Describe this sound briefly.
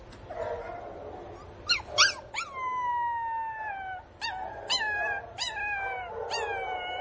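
Pinscher puppy crying for its missing mother.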